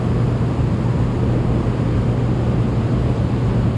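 Steady rushing noise of water discharged below Center Hill Dam with all three hydroelectric generators running, under a constant low hum.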